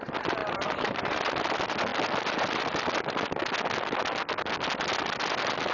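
Wind rushing and buffeting over the microphone with the road noise of a moving pickup truck, heard from its open bed.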